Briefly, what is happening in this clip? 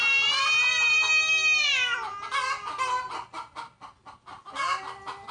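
Domestic cats in a fighting standoff yowling at each other: long, wavering, baby-like howls that rise and fall, several drawn-out calls with short pauses between. This is an aggressive warning before a cat fight.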